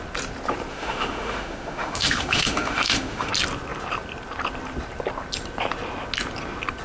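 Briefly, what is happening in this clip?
Close-up mouth sounds of someone eating Samyang spicy instant noodles: chewing with wet smacks and clicks.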